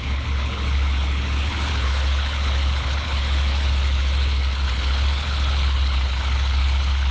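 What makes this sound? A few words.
motorcycle engine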